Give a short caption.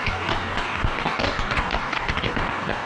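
Audience applauding, with individual hand claps standing out.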